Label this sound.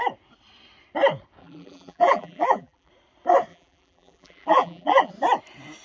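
dog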